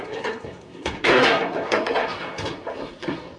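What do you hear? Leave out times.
Foosball table in play: sharp knocks and clacks of the ball striking the hard player figures and table walls, with clusters of rapid rattling as the rods are spun and slammed, and quieter gaps while the ball is held. A goal is scored during these exchanges.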